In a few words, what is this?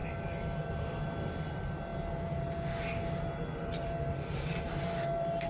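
machine hum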